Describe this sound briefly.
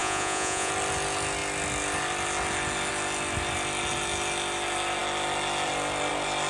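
Homemade belt-driven table saw, powered by a three-phase electric motor, running and cutting wood: a steady motor-and-blade whine with the rasp of the blade going through the boards.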